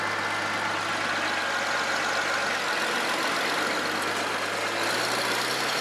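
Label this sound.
tractor engine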